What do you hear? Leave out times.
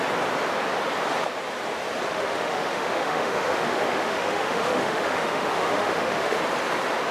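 Baltic Sea surf on a sand beach: a steady rush of small waves breaking and washing up the shore, swelling now and then as a wave breaks.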